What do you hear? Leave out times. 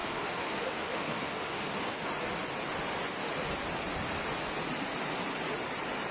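Heavy rain pouring down in a steady, dense hiss.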